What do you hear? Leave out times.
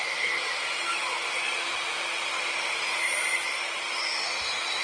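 Cordless Parkside handheld fan-type tool running flat out: a loud, steady rushing of air with a hum, reading about 97 dB on a sound level meter.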